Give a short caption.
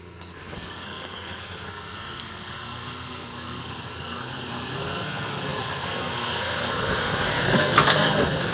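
Toyota LandCruiser 79-series ute's engine working as it crawls over rocks, getting steadily louder as it approaches.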